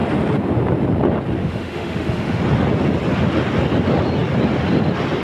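Wind buffeting a phone's microphone while riding along in a moving vehicle: a loud, steady rush of noise, with traffic and road sound mixed in beneath it.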